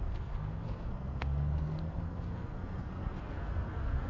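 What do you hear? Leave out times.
Steady low rumble of road traffic. Two vehicles pass by, each swelling and fading away.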